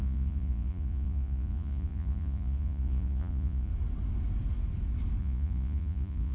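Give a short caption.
Freight trains rumbling by: a container train running along the adjacent line while a Class 66 diesel locomotive approaches hauling container wagons, with a few faint clicks and squeals from wheels on the rails.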